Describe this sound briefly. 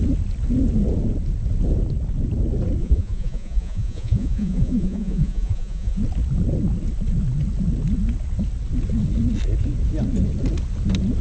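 Wind buffeting the microphone of a boat-mounted camera: a loud low rumble that keeps swelling and dipping, with a faint thin high tone running steadily underneath.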